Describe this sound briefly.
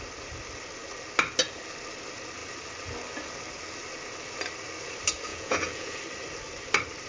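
Onion and tomato masala sizzling steadily in hot oil in a pressure cooker as it is sautéed.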